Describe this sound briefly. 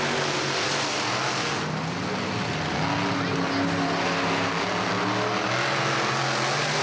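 Monster truck engines revving hard, rising and falling in pitch, echoing around a stadium, with voices over them.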